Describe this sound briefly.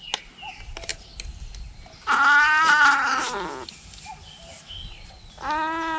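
Domestic cat giving three drawn-out, pained yowls.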